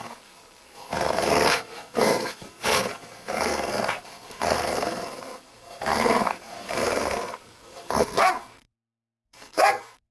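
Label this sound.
dog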